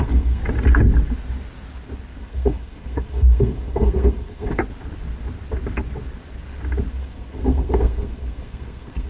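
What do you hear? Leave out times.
Wind rumbling over a mast-top action camera, with irregular flapping and rattling from the loosely set sail and mast fittings.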